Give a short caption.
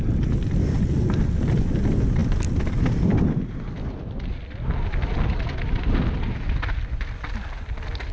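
Commencal Meta SX mountain bike rattling and rumbling at speed down a loose, rocky trail, its tyres crunching over stones with frequent knocks, under heavy wind rush on the camera microphone.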